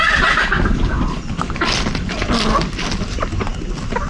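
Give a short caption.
Chickens clucking while pecking at feed on gravelly ground, with scattered short taps of beaks on the soil.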